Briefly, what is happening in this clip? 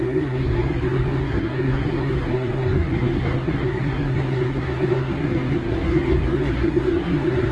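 Airliner cabin noise while taxiing after landing: a steady hum of the jet engines at idle and the cabin air, with one clear held tone over it and no sudden events.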